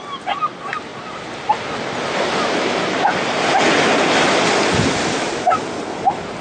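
Sea waves breaking and washing up a shingle beach, swelling to a peak about three and a half seconds in and then easing, with a few short, sharp animal calls over the surf.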